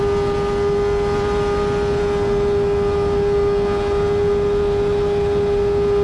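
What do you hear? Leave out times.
Kawasaki ZX-25R's 250 cc inline-four engine through an SC-Project exhaust, held at high revs in a steady highway cruise.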